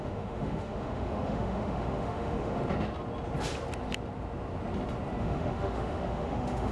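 Keikyu New 1000 series electric train car running at speed, heard from inside: a steady rumble of wheels on rail with a faint constant tone. A few sharp clicks come about three and a half seconds in, and another near the end.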